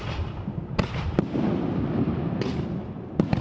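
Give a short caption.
Fireworks display.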